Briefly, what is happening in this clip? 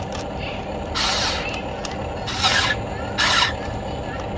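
Huina remote-control excavator running: a steady hum, with bursts of motor whirring as the boom, arm and bucket are worked.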